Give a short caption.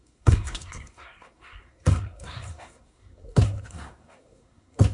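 A small dog at play.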